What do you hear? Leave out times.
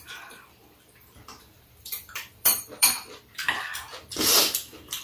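Eating noises: metal chopsticks and spoons clicking against bowls several times.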